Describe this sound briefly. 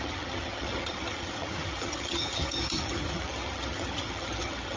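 Small metal parts of a Roulomat Senior 60 coin-counting machine clinking as they are handled.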